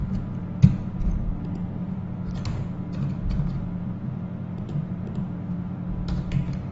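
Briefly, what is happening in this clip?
Sparse, faint clicks of a computer keyboard and mouse over a steady low hum.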